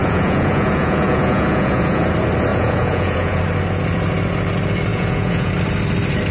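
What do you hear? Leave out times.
Engine-driven paddy straw chopper running steadily under load as straw is fed in, its engine and cutter-blower making a loud, continuous noise.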